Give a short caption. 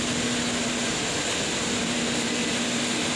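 Steady drone of textile-mill machinery running.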